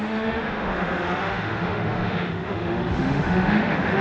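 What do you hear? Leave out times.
Race car engine of a small hatchback (class up to 1800 cc) approaching under power, getting steadily louder, its revs rising and dipping as it is driven through the course.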